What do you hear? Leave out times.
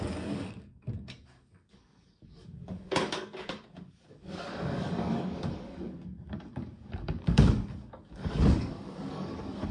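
Handling noise of a microwave being reassembled.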